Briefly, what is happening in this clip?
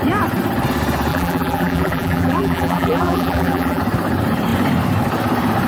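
Dual-sport motorcycle engines idling steadily, with faint voices in the background.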